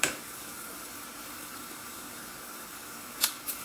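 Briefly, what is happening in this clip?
Metal mesh skimmer clinking against a stainless steel soup pot and a plate while solids are lifted out of simmering soup: a few sharp taps scattered through.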